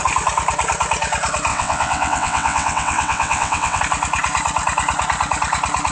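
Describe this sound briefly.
A 1000 cc single-cylinder engine running steadily as it drives a water pump, its firing pulses rapid and even, over the hiss of water spraying from the pump outlet.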